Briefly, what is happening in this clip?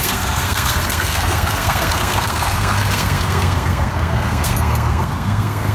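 Shallow water trickling steadily over a wet, muddy gravel path.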